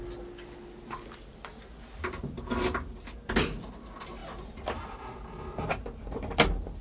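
Scattered clicks, knocks and light rattles of controls being handled in the cab of a Piaggio Ape as its lights are switched on. The sharpest click comes about six and a half seconds in.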